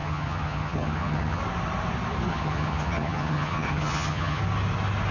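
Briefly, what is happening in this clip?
Espresso machine steam wand hissing in short bursts.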